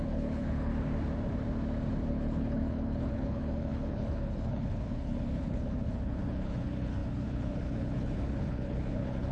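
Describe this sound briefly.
Wind buffeting a helmet-mounted camera on a moving BMW R 1250 GS motorcycle, with the bike's boxer twin engine running steadily underneath.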